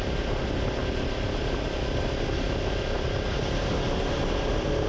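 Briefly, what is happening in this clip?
Kawasaki Ninja 250's parallel-twin engine running through a BEET Nassert Evolution Type II titanium slip-on muffler, holding a steady cruise with only slight rises and falls in pitch, over steady wind noise.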